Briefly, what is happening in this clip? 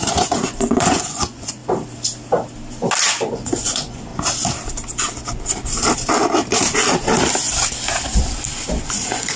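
A small plastic box cutter scraping and slicing along the tape on a cardboard box, with tape tearing and cardboard rustling.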